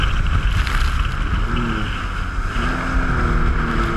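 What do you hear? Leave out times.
Jet ski engine running under way.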